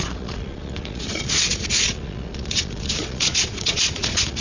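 A fork cutting through a fried, beer-battered fish fillet on a paper towel, with the paper towel rustling: a run of short scraping and rustling strokes, more frequent in the second half.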